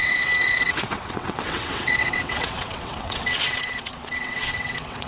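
Metal detecting pinpointer giving a steady high beep tone that cuts in and out several times as it is moved over a metal target in the dirt, with gloved hands scratching through soil and dry leaves.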